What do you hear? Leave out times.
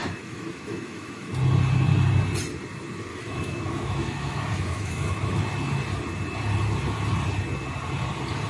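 Automatic sponge sewing machine running: a steady low motor hum that pulses unevenly.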